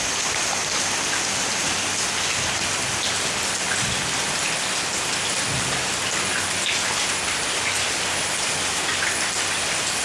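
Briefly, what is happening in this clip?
Steady rain falling, with many individual drops ticking sharply close by.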